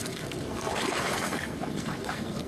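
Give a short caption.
River water lapping and swishing around a wading angler's legs.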